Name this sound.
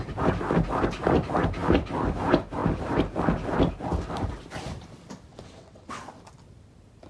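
dog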